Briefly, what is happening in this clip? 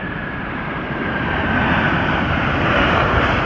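Boeing 777 twin jet engines in reverse thrust on the landing rollout.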